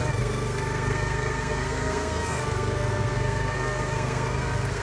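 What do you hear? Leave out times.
Case 224 garden tractor's engine and hydraulic drive running steadily under load while plowing snow, heard from inside its cab, with a few steady whining tones that shift slightly in pitch.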